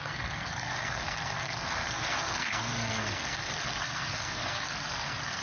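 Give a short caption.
Sauce simmering in an aluminium wok over a portable gas burner, a steady hiss, while it is cooked down to thicken.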